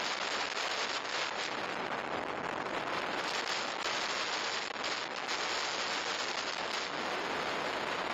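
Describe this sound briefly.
Steady wind rush buffeting the microphone of a dashcam on a moving motorcycle, with road and engine noise buried under it.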